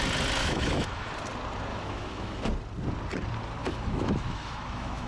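Volkswagen Golf 8's 2.0 TDI four-cylinder turbodiesel idling steadily, with a few light knocks in the middle.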